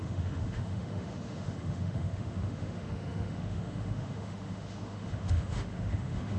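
Steady rumble of engine and road noise heard on board a moving vehicle travelling along a highway, with one sharp knock about six seconds in.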